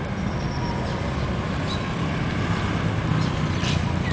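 A small step-through motorbike's engine runs as a low rumble in steady outdoor background noise, growing slowly louder as it approaches. A few short, high chirps sound over it.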